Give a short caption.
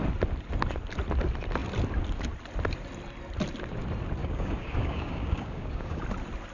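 Wind buffeting the microphone over water sloshing against a small boat, with scattered clicks and splashes as a wet gill net is hauled in by hand over the side.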